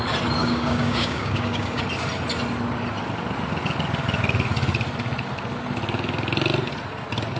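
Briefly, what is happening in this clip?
Street traffic: motor vehicle engines running.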